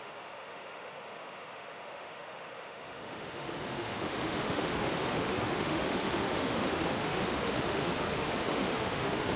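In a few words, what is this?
river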